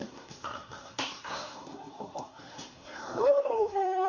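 A Labrador puppy's claws clicking and scrabbling on a tiled floor as it grabs a toy and dashes off with it. Near the end comes one long, loud, high-pitched whine that rises and then slowly falls.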